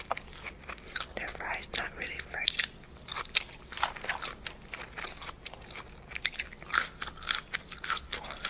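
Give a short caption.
Close-miked eating sounds: a person biting and chewing French fries, with a dense run of small wet mouth clicks and smacks.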